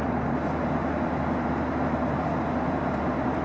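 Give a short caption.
Steady cabin noise of a Boeing 737-800 in flight, heard from inside the cabin: the CFM56-7B turbofan engines' drone and the rush of airflow, with a constant low hum underneath.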